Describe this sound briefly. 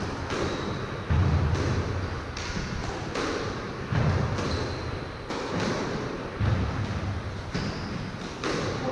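Squash rally.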